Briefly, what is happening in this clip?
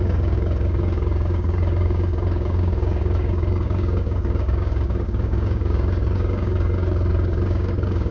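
Outboard motor idling steadily while being flushed with fresh water through a hose-fed flushing muff on the gearcase intake.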